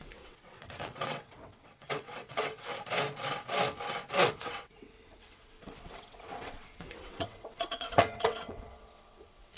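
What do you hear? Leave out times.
A hand tool worked in rapid strokes on a peeled wooden pole clamped in a vise, with rasping, scraping sounds.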